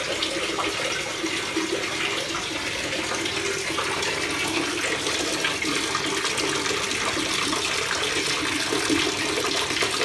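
Water pouring from a wall spout into a bathtub that is filling, a steady splashing stream.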